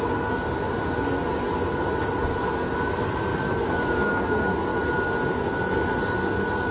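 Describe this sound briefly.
Electric blower fan of a large inflatable Halloween decoration running steadily: a rush of air with a steady high tone over it.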